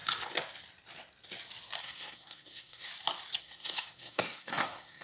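Cardboard box and plastic packaging rustling and crinkling as a floodlight is worked back into its box and the flap pushed shut, with a few sharper cardboard clicks and scrapes, the loudest a little over four seconds in.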